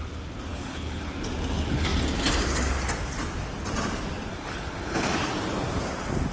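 City street traffic noise: a heavy vehicle passing close with a low rumble that swells in the middle, with scattered short clatters.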